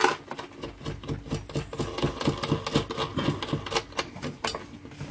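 A USB socket being tightened by hand into its hole in a plastic console panel: a quick, irregular run of clicks and rattles that dies away about four and a half seconds in.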